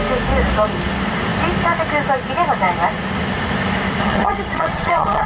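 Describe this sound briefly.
Voices talking inside a parked airliner's cabin over a steady low hum.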